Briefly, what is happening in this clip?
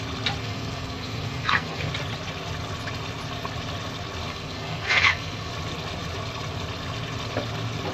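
Steady sizzling and bubbling of meat masala cooking in an open pressure cooker on the flame. A few short, high chirps and clinks sound over it.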